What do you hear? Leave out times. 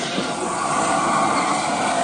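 LNER A4 Pacific steam locomotive running light on the adjacent track, drawing closer and passing.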